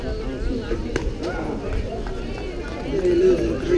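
Indistinct voices of several people talking over one another, with one voice held louder a little after three seconds in. A single sharp click comes about a second in.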